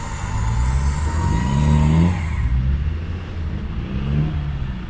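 An electric recovery winch whines under load, its pitch sagging slightly before it stops a little over two seconds in, as it drags a mud-stuck 2020 Land Rover Defender free. Under it the Defender's engine rumbles and revs up twice.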